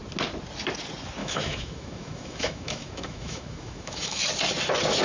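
Sheets of construction paper and a paper word card being handled: a few light taps in the first three seconds, then paper rustling and sliding as the sheets are sorted, louder near the end.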